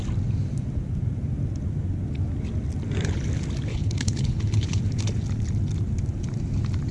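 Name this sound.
fish splashing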